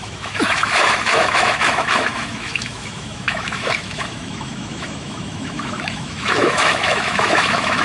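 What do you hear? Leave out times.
Water splashing and sloshing in irregular bursts as people wade and stir through shallow muddy water, with quieter stretches between the bursts.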